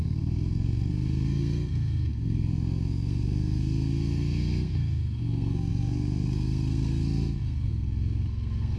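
2015 Indian Chief Vintage's Thunder Stroke 111 V-twin, breathing through a Rush Racing slip-on exhaust with 3.0-inch baffles, accelerating away through the gears. The revs climb and drop at three upshifts, about two, five and seven and a half seconds in, then the engine holds a steady cruise. The exhaust has its full, normal loud note here, not the flat, stock-like sound the bike sometimes falls into.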